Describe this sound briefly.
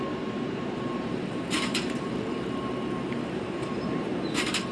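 Jugs passing machine drill with footballs.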